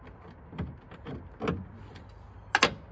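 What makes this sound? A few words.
hand tools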